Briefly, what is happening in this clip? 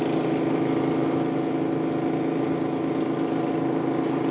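Boat engine running steadily, a continuous hum with a strong steady tone.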